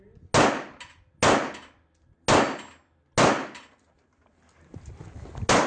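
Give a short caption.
Pistol shots fired in a USPSA stage.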